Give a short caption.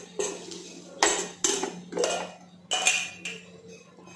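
Stainless-steel dishes and a spoon clinking and knocking.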